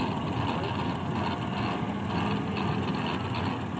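A tractor engine running steadily, driving a belt-driven thresher through a flat belt to its flywheel. The machinery's sound pulses about twice a second.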